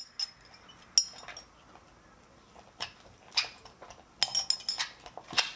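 Scattered clinks of a utensil against a glass mixing bowl as slime is stirred, with a quick run of clinks about two-thirds of the way in.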